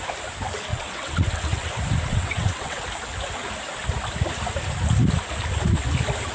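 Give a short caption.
Wooden pestle pounding shredded papaya in a mortar.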